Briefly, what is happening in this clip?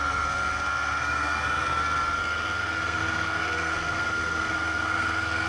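Paramotor engine and propeller running steadily in flight.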